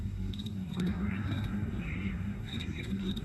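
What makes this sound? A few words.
outdoor ambience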